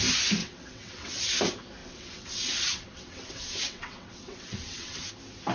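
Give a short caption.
Bristle broom sweeping floodwater across a wet floor.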